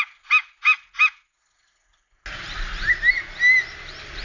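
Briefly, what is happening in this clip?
A run of raptor calls. For most of it, grey-faced buzzards call over and over with a shrill, strident, arching note.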